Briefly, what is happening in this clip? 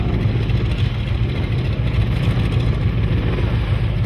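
Seven-cylinder radial engine of a PZL-106 AR Kruk agricultural aircraft running steadily at low power as the plane taxis, propeller turning.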